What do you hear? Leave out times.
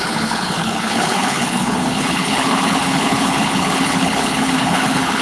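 Mitsubishi Canter crane truck's diesel engine running steadily to power the hydraulic crane.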